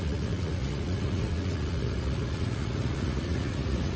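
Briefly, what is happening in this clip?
Pratt & Whitney R-1830 Twin Wasp, a twin-row air-cooled radial aircraft engine, running steadily with its propeller turning.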